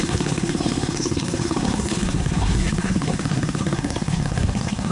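Small boat engine idling steadily, with a fast, even pulsing beat.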